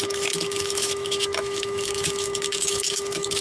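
Hands opening a cardboard box and handling the packaging and parts: a busy run of small clicks, taps and rustles, over a steady hum.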